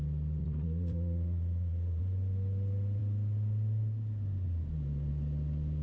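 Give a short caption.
Honda Civic EK coupe's four-cylinder engine, heard while driving.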